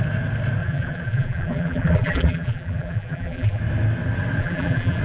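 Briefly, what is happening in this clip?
Steady road and running noise of a Jeep Wrangler JKU Rubicon driving on pavement, heard up close from under the vehicle by the front axle.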